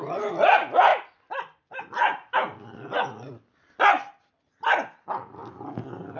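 Boxer dog barking repeatedly, about one or two barks a second.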